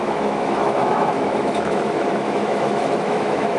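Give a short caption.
Cabin noise of a Saab 340B's twin General Electric CT7 turboprops taxiing after landing: a steady hum carrying several steady propeller tones.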